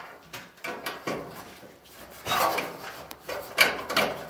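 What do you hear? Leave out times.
Hand screwdriver working screws out of a dryer's sheet-metal heating element housing: continual scraping and clicking of metal on metal, with a few sharper knocks.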